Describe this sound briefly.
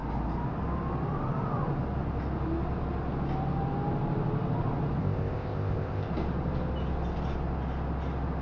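Isuzu PKG-LR234N2 city bus running, its four-cylinder turbo diesel droning and changing pitch in steps as it pulls away and shifts.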